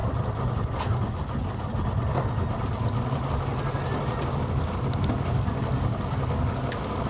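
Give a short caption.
Boat engine running steadily at low speed, a constant low hum.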